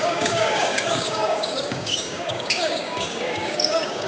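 Arena sound of a basketball game: a basketball bouncing on the hardwood court as it is dribbled, with scattered short knocks over a low murmur of voices.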